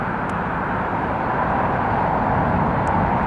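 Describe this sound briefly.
Steam locomotive working hard as it hauls a train towards the listener, its sound growing steadily louder, with wind buffeting the microphone.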